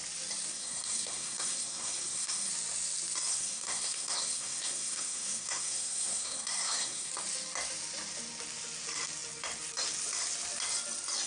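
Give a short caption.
Capsicum strips and onions sizzling in hot oil in a non-stick kadai, stirred with a metal spoon that scrapes and taps against the pan over and over, at an uneven pace.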